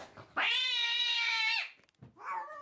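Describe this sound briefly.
Young kitten meowing loudly.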